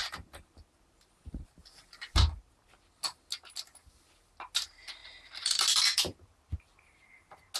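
Metal nuts and washers clinking against an aluminium hub plate and its bolts as nuts are run on by hand, in a string of short clicks. A louder knock comes about two and a half seconds in, and a longer metallic rattle comes around six seconds in.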